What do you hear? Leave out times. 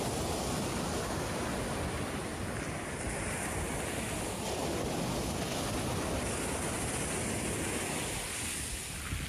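Shore-break waves breaking close in and washing up the sand, with wind buffeting the microphone.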